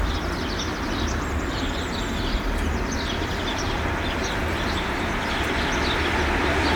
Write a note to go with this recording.
On this particular occasion, recording of the Dawn Chorus was further complicated (or maybe enhanced) by the rain.